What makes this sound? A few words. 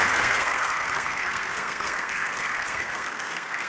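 audience applause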